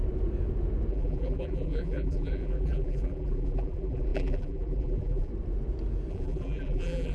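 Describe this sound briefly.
Steady engine and road rumble heard inside a moving car, with indistinct voices over it.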